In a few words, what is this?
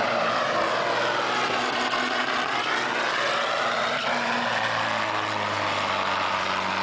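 truck engine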